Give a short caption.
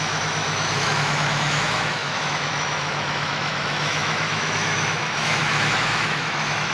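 Komatsu bulldozer's diesel engine running steadily as the dozer crawls up onto the ramp of a self-loader truck.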